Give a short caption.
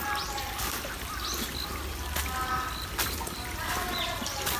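Footsteps crunching on a path strewn with dry leaves, with birds chirping and a faint trickle of a shallow stream.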